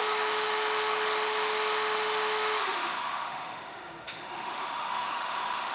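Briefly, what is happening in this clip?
Shapeoko 3 CNC's trim router spinning at full speed.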